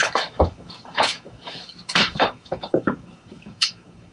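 Handling noise as a kitchen knife is set down and knife boxes and papers are moved about on the counter: a string of irregular clicks, taps and light rustles, the loudest knock about two seconds in.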